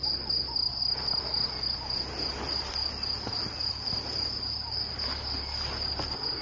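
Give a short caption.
Insects trilling in one continuous, steady high-pitched band.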